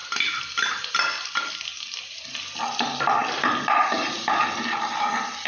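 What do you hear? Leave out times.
Chopped green chillies and ground spices sizzling in a little hot oil in a nonstick frying pan, stirred with a spatula that scrapes and taps against the pan many times.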